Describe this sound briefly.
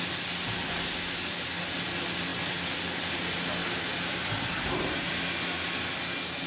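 Fadal 4020HT vertical machining center's spindle running free at 1200 RPM on a dry run, not cutting: a steady low hum over a broad hiss.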